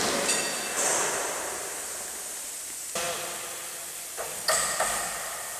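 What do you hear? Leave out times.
Slaughterhouse processing-line noise: metal hooks and chains on the overhead carcass rail clanking and squealing over a steady machine hiss.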